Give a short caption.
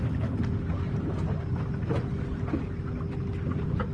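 Waterside ambience across a bay: a low steady rumble with a faint steady hum, and scattered light ticks.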